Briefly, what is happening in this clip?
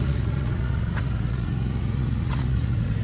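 A steady low motor drone.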